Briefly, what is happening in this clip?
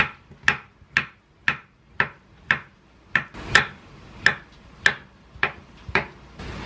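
Chef's knife cutting avocado on a wooden cutting board.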